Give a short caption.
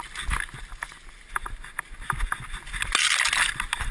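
Hardtail mountain bike clattering down a rough, rocky trail: frame, chain and components rattle, with frequent irregular sharp knocks as the wheels strike rocks and roots.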